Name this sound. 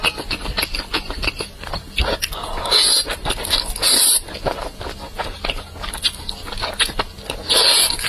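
noodle slurping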